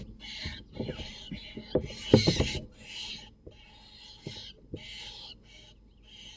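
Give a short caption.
Barn owls giving harsh hissing screeches in a quick, uneven series of short bursts.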